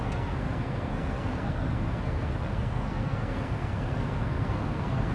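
Steady low rumble of a bicycle rolling along a paved bike path, with a few faint ticks.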